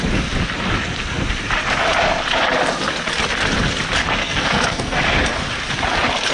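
Wind buffeting the microphone of a camera moving fast down a dirt trail, with a low rumble and rattling from the bumpy ride.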